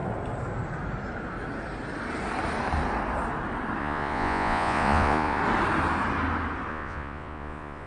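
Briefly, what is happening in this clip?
A car passing close on a city street.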